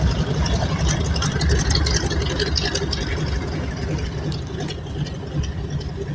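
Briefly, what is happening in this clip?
Boeing Stearman biplane's radial engine running at low taxi power, a low rumble that slowly fades as the plane taxis away.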